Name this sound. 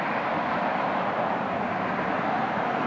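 aircraft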